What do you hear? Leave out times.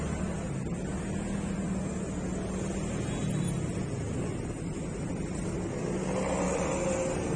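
Motorcycle engine running at a fairly steady speed while riding, with wind rushing over the microphone.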